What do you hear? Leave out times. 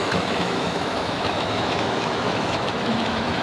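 HO scale model train, diesel locomotives hauling a string of gondola cars, rolling past close by: a steady whir of wheels on the track with scattered light clicks.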